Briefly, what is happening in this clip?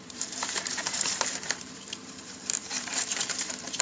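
Rabbits chewing and pulling at brown paper wrapped around a chew toy: crinkling, rustling and tearing paper in spells.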